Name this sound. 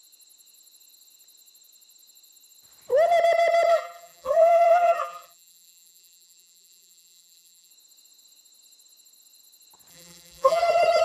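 animal call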